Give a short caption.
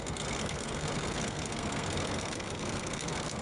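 Small metal fittings at a bicycle's rear hub and brake clicking and rattling as they are handled.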